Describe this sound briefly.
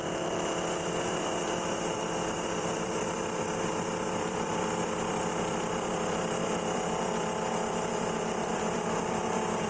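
FPT Ronin floor-type CNC boring mill threadmilling the throttle end of a steel locomotive dry pipe under flood coolant: a steady machine hum with several held tones over a continuous hiss.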